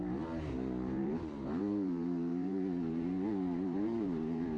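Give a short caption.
Yamaha dirt bike engine under way, revving up and down over and over as the throttle is worked, the pitch rising and falling in quick swings.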